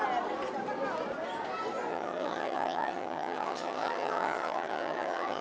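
A crowd of spectators chattering, with many voices talking over one another steadily.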